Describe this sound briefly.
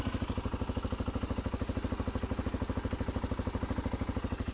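BMW G 650 Xcountry's single-cylinder engine running steadily at idle.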